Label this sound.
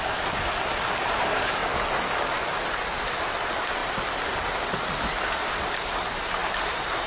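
rain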